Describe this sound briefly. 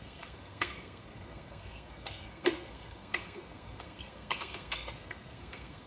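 A wrench turning the dirt bike's chain adjuster bolt.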